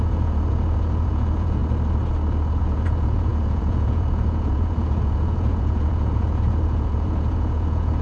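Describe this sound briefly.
John Deere 7610 tractor's six-cylinder diesel engine running steadily while pulling a no-till grain drill.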